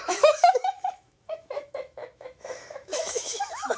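A young woman laughing hard, in a string of quick breathy bursts with a few higher whooping glides.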